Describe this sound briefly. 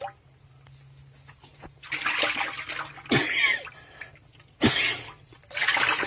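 Water splashing and sloshing in a concrete frog-rearing pond, coming in irregular bursts with a couple of sharp knocks.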